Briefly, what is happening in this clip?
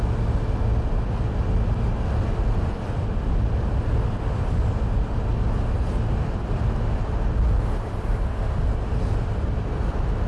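Loud, steady wind noise buffeting an action camera's microphone on a moving motorcycle, mixed with the motorcycle's engine and road noise.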